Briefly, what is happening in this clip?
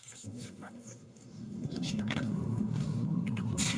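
Glossy photo-book pages being handled and turned, a few soft paper rustles and flicks.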